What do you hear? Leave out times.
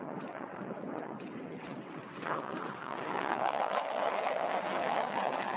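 Military jet aircraft flying past.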